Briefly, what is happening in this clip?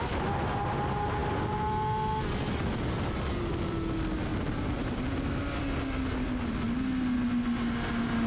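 Kawasaki ZX-6R 636's inline-four engine pulling on a race track, heard onboard over wind noise.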